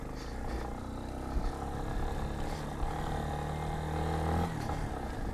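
Yamaha XTZ 250 Lander's single-cylinder four-stroke engine pulling under throttle on a dirt road. Its pitch climbs steadily for a few seconds, then drops suddenly about four and a half seconds in.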